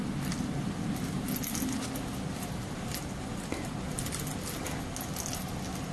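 Green-cheeked conure mouthing and carrying a hollow plastic toy ball: light, irregular jingling and clicking, the sharpest click about one and a half seconds in, over a steady low hum.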